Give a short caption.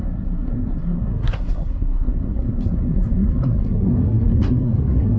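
Airbus A330-900neo cabin noise while taxiing: a steady low rumble of the engines and rolling landing gear.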